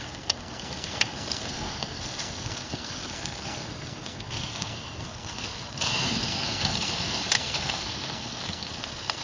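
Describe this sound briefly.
Ribeye steak sizzling on a grill over oak embers, with many sharp crackles and pops from the wood fire.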